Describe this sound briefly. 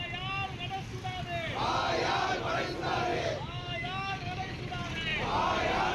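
Protesters shouting slogans in call and response.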